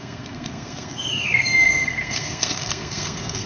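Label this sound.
rustling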